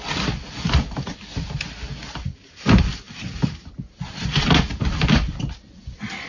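Handling noise: irregular rustling and a few dull knocks as items are moved about in a plastic storage box.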